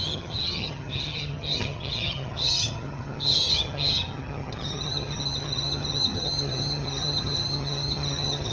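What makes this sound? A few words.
animal call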